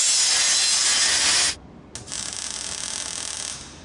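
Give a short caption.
A series of short metalworking bursts on a steel tank, each cut off abruptly and replaced by the next: the crackling hiss of MIG welding alternating with an angle grinder's high, wavering whine against steel.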